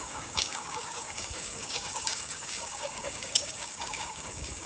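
A pack of dogs walking on a paved road, with scattered light ticks of steps and dog panting, over a steady high-pitched hiss.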